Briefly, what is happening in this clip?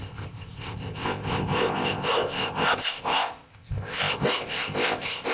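Hand saw cutting through phenolic-faced plywood board.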